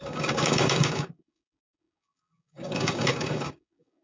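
Salika sewing machine stitching in two short runs of about a second each, with a pause between, as gathered fabric is sewn in place.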